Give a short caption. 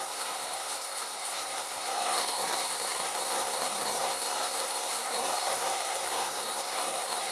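Small scooter engine running as the scooter rides along.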